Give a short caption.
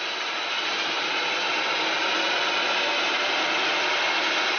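DeWALT drill spinning a bare lawnmower blade on a balancing shaft.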